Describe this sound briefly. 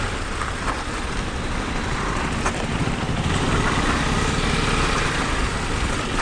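KTM 390 Adventure's 373 cc single-cylinder engine and exhaust under way, the engine note rising and falling as the throttle changes.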